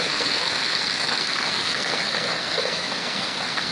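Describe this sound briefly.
Heavy rain falling steadily, a dense even hiss, with runoff water streaming over muddy ground.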